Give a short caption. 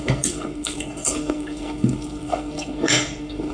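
Metal fork and spoon clinking and scraping against glass plates as food is scooped up, in irregular sharp clinks, with soft chewing between them and a steady low hum underneath.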